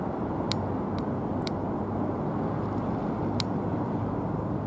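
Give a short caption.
Steady low rumble of an Airbus A319-111's CFM56 jet engines on final approach.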